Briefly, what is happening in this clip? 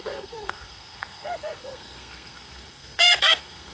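Parakeets calling.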